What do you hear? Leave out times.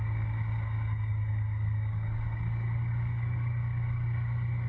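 KTM 990 SMR's V-twin engine and exhaust, heard close to the silencer, pulling steadily at an even cruising speed with only small changes in throttle.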